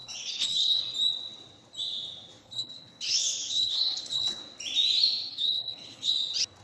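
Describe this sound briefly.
Domestic canaries chirping in their cage.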